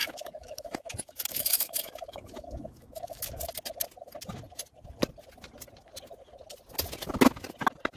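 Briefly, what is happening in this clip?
Hand tools and loose metal parts clicking, knocking and scraping as the footpeg bracket and side-cover fittings of a Honda CB250 Nighthawk engine are undone.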